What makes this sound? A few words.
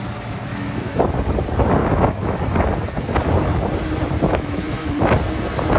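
dump truck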